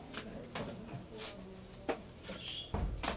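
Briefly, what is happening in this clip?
Scattered light clicks and knocks of hand work on a corrugated metal roof.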